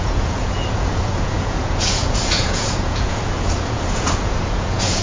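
Aerosol can of high-temperature caliper paint spraying in short hissing bursts onto brake calipers. The first burst comes about one and a half seconds in and lasts about a second; another starts near the end.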